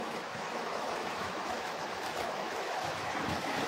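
Tri-ang Hornby 00-gauge model tank locomotive hauling coaches, its small electric motor and wheels on the track making a steady, even running noise.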